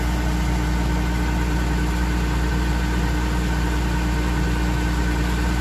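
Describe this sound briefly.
Kubota DC-105X combine harvester's diesel engine running steadily while it unloads rice grain through its auger, an even drone with steady tones that does not change.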